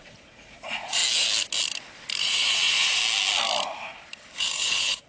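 Fishing reel drag buzzing in several bursts as a hooked yellowtail pulls line off against the drag, the longest run about a second and a half near the middle.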